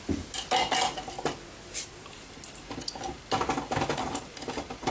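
Chunks of wax handled and dropped into a small metal tin can, making light clicks and clinks against the tin in two clusters, about a second in and again near the end.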